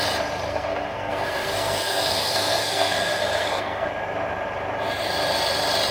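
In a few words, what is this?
wood lathe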